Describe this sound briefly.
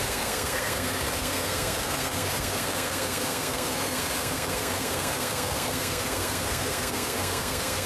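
Waterfall: water falling and splashing in a steady, unbroken rush that does not change.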